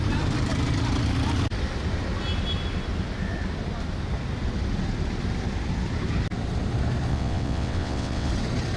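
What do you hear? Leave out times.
Busy street traffic with voices, with engines and vehicles passing.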